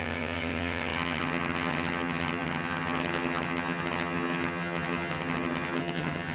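Steady outdoor background noise with no distinct events, growing heavier in the low end about a second in.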